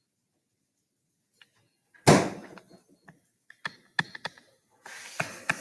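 A single thump about one and a half seconds in, followed by scattered light taps and soft scratching of a stylus drawing on a tablet.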